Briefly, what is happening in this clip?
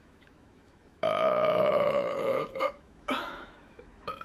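A woman burping.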